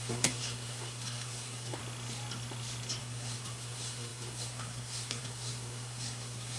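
Scattered light ticks and clicks of hand work putting up a small hook for a power cord, over a steady low hum.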